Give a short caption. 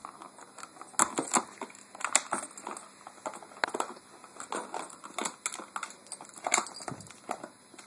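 A Cardigan Welsh Corgi puppy pawing and nosing a plastic cat ball-track toy: irregular clicking and rattling of plastic and the ball in the track.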